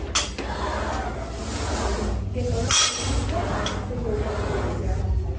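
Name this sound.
barbell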